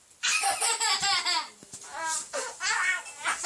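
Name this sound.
child laughter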